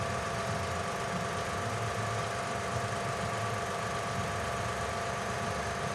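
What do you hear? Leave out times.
Daewoo Matiz engine idling steadily.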